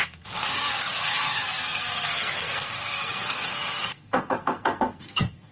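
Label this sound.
drill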